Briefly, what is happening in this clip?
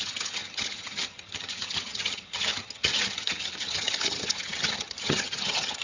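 Thin plastic packaging bag crinkling and rustling irregularly as hands work a turntable scanner arm out of it.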